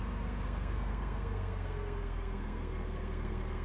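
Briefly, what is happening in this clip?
International Harvester 1066 tractor's six-cylinder diesel engine running steadily after its first start following a winter of sitting.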